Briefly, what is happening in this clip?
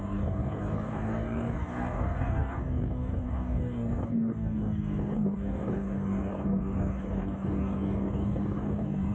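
Yamaha MT motorcycle engine and exhaust running at a steady cruise while riding.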